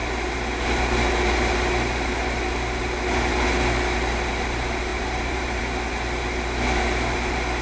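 Steady background hum and hiss, swelling slightly in level a few times.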